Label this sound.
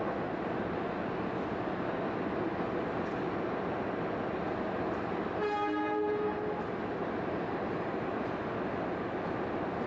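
locomotive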